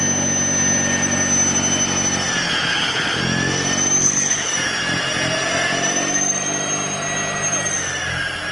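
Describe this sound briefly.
EGO 24-inch battery-powered snowblower running through heavy, wet snow: a steady high electric whine over a low motor drone.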